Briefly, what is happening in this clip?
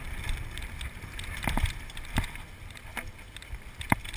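Downhill mountain bike rattling over rough trail: irregular sharp knocks and clacks from the bike over a low rumble of tyres and wind noise.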